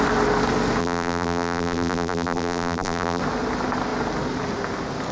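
An SUV driving over a level crossing and away. Its engine and tyre noise fade steadily, with a few sharp knocks as the wheels cross the rails.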